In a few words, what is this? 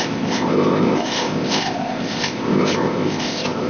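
straight razor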